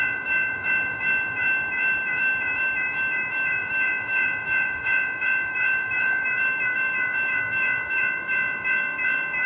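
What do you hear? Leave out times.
Railroad grade-crossing warning bell dinging in a steady, even rhythm, the signal that a train is approaching.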